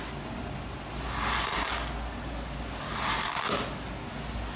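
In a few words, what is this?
kinetic sand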